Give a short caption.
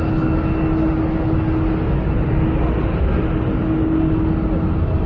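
Jet airliner engines running, a steady whine over a low rumble.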